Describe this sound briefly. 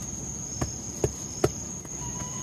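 Insects keep up a continuous high-pitched drone.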